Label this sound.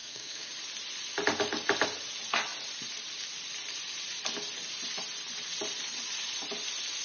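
frying pan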